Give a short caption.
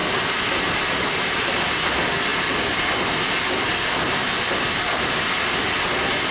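A Liberty ship's triple-expansion steam engine running under way, heard close up in the engine room as a loud, steady wash of mechanical and steam noise.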